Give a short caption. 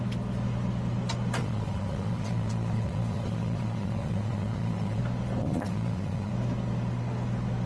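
Steady low hum of a powerful electric fan running, with a few faint clicks.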